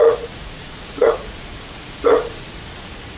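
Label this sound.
dog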